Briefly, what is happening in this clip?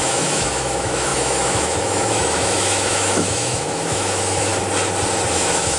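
Sandblast cabinet's air blast gun spraying abrasive media, its media fed by a pulsed venturi injector.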